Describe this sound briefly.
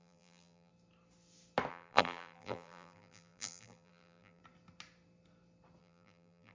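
Hard kitchenware knocked and set down while cooking.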